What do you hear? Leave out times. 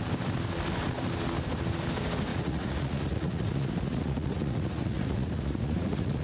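Boat engine running steadily under way over a loud rushing noise.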